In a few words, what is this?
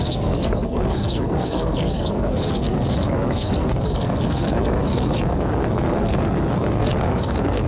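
eaglet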